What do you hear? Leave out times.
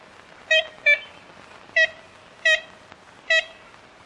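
Ivory-billed woodpecker calling.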